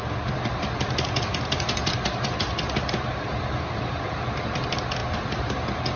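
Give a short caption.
Paintbrush dabbing paint onto paper around a cut-out stencil.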